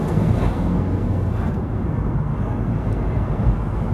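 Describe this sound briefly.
Car pulling away and driving along a road.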